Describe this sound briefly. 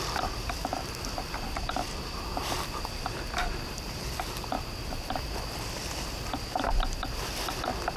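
Tall grass and brush rustling and snapping underfoot and against the body as a person creeps through it, in irregular clusters of light clicks. Under it, a steady high-pitched insect trill.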